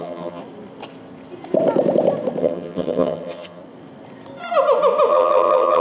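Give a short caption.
Western lowland gorilla chest-beating.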